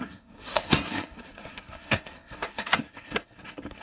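Packing tape being torn off a cardboard box and its flaps pulled open: a tearing rustle about a second in, then several sharp crackles and snaps of the cardboard.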